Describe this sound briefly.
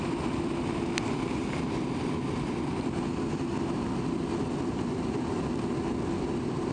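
Cabin noise of an Airbus A319 on approach, heard from a window seat over the wing: a steady low roar of the jet engines and rushing air, with an even hum.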